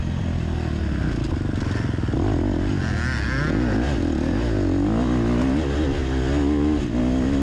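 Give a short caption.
Off-road dirt bike engine heard from on board during a hare scramble race, revving up and down again and again without a break.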